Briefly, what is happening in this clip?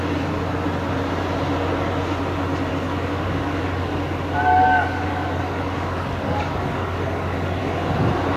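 BR Britannia Class 4-6-2 steam locomotive No. 70000 working hard as it pulls away with a heavy 12-coach train, its exhaust heard from a distance as a dense rumble over a steady low hum.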